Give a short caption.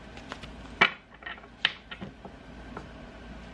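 Tarot cards being handled and laid down on a table: a few sharp taps and rustles.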